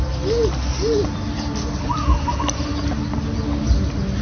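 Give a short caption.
Birds calling in the background.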